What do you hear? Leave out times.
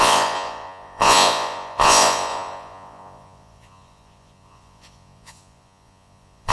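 Nine handgun shots on steel targets.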